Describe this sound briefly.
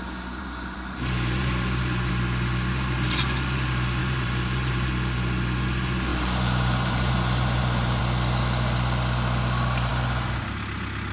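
Compact farm tractor's engine running steadily at constant speed, its level dropping and rising in steps a few times.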